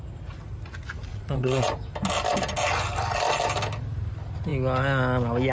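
A hand rubbing and scraping over the lugged rubber tread of a walking tractor's tyre, a dense rasping stretch of about a second and a half in the middle.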